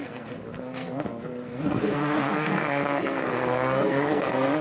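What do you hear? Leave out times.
Rally car engine under hard acceleration.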